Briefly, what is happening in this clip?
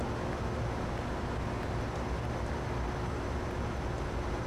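Steady low rumble of distant city traffic with a faint constant hum.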